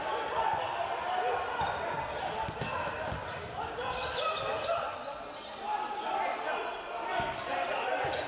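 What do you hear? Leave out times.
Basketball game in a gym: spectators talking and shouting over the thump of the ball being dribbled on the hardwood.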